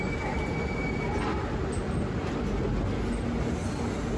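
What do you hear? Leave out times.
Passenger train coaches rolling slowly out of a station, heard at an open coach door: a steady rumble of wheels on rail.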